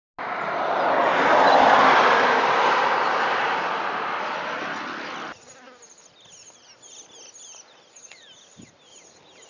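A loud rushing noise swells and then slowly fades over about five seconds and cuts off suddenly. It gives way to a quiet outdoor background full of short, high chirping calls, many of them falling in pitch, repeated in quick succession.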